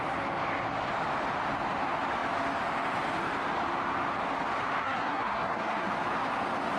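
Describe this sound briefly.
Steady motorway traffic: tyre noise and the engines of heavy lorries and cars passing. The drone of a truck engine rises and fades as each lorry goes by.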